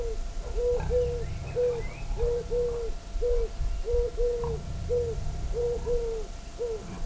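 An animal calling with a series of short hooting notes, all on the same pitch, about one every two-thirds of a second and sometimes in quick pairs. The calls stop just before the end.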